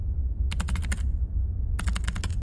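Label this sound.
keyboard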